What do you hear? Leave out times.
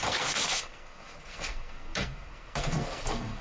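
Wooden under-sink cabinet doors being opened and bottles and cleaning supplies inside being handled and shifted: scattered knocks and clicks.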